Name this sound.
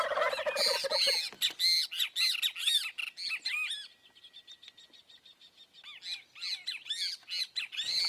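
turkey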